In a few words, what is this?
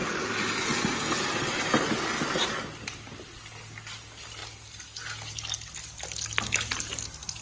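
hose water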